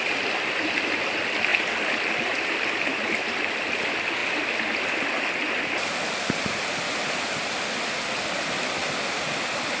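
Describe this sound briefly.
Oslava river water rushing steadily, an even noise without tones.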